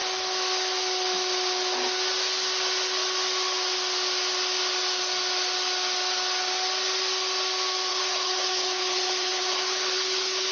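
Spindle of a large CNC router running steadily with an even high whine and hiss as its bit V-carves a sign into 1.5-inch precision board.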